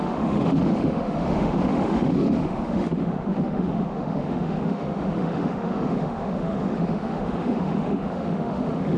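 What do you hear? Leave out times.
Dog sled runners rumbling and scraping over packed snow.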